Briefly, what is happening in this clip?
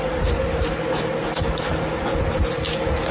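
Pencil scratching on sketchbook paper in short, faint sketching strokes, over a faint steady hum.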